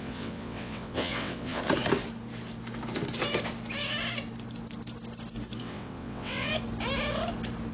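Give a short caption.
Baby marmoset giving a run of very high-pitched chirps and short squeaks.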